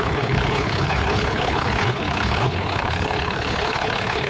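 Rat rod sedan's exposed engine running as the car rolls slowly by, with two short revs about half a second apart about two seconds in.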